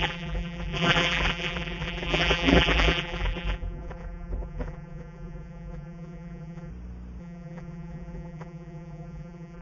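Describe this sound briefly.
Dense crackling of liquid leak amplifier bubbles collapsing over a small leak on a pressurized fuel cell, heard through an Ultraprobe 2000 ultrasonic detector.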